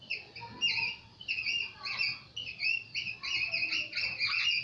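Whiteboard marker squeaking against the board as words are written, a quick run of short high squeaks, one for each pen stroke, in clusters with brief gaps between words.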